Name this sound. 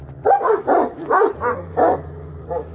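dog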